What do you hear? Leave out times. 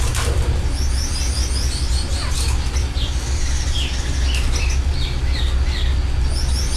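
Domestic canaries singing: high, fast trills, one phrase after another, over a steady low hum, with a few short sharp clicks.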